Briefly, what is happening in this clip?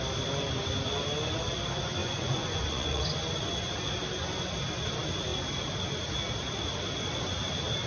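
Steady insect chorus.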